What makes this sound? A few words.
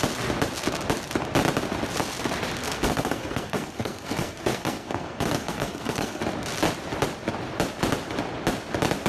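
fireworks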